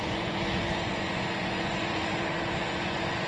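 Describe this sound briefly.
Fendt 939 Vario tractor's six-cylinder diesel engine running steadily as it hauls a loaded four-axle silage dumper past and away across the field, gradually growing fainter.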